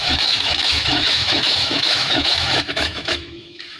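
A peeled raw potato grated by hand on a metal grater: rhythmic scraping strokes, about two and a half a second, that stop about three seconds in.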